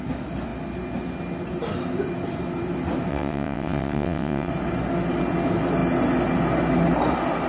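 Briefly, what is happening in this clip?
Diesel shunting locomotive running slowly past on a nearby track.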